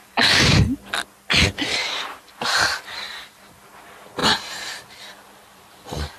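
A person's voice close to the microphone: several short, breathy bursts, the loudest about half a second in.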